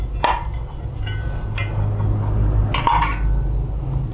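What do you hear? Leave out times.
Small metal and plastic photocopier parts clinking and clicking as they are handled and fitted, in irregular light knocks over a steady low hum.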